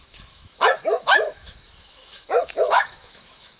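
A dog barking in short bursts: a quick run of three barks about a second in, another three around the middle, and a single bark near the end.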